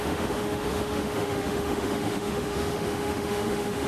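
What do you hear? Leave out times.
Motorboat engine running steadily at cruising speed under a constant rush of wind and water.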